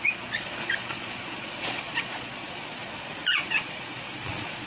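Twenty-day-old Shih Tzu puppies giving short, high-pitched squeaking whimpers, a few in quick succession at the start and a louder pair about three and a half seconds in.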